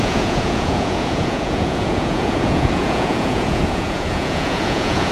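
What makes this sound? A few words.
ocean surf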